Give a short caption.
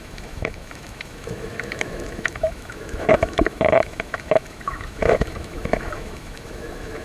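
Underwater sound picked up by a submerged camera.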